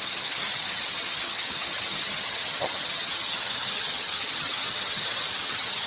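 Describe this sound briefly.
Waterfall rushing steadily: an even hiss of falling water.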